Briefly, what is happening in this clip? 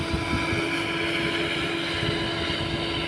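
Diesel engine of heavy construction machinery running steadily, a constant drone with a steady whine over it.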